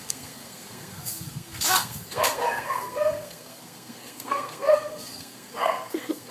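A dog barking: a string of short barks in two bunches, the first about two seconds in and the second from about four and a half seconds.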